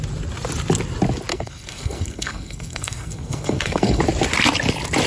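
Shallow water sloshing and splashing, with rustling and light knocks from a mesh fish trap being handled at its round mouth. The sounds are irregular and busiest a little past the middle.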